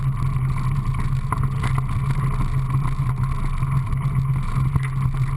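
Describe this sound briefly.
Mountain bike riding along a gravel singletrack: the tyres rumble on the loose surface and wind buffets the microphone, making a loud, steady rushing rumble with no breaks.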